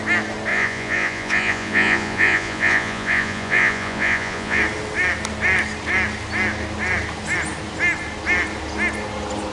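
A bird calling over and over: about two dozen short, arched calls at a steady two to three a second, stopping about nine seconds in.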